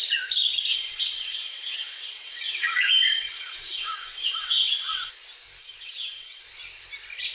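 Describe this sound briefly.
Several wild songbirds singing and chirping at once, short high notes overlapping throughout.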